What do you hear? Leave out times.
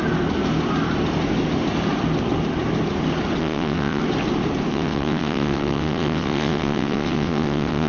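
Steady low mechanical drone, even in level throughout, with faint short high squeaks now and then.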